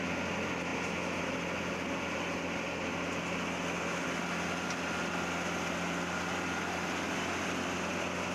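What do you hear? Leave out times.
Mechanical tomato harvester running: a steady engine hum together with the noise of its conveyors and sorting belts.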